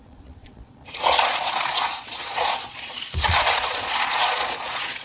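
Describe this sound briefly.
Gloved hands tossing and squeezing crisp bomdong (spring cabbage) leaves with chili powder and seasoning in a glass bowl: a crinkly rustle and crackle of leaves and gloves.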